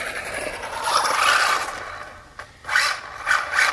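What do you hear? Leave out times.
A 3D-printed RC car's 4370 kV brushless motor whining, with tyre noise on asphalt.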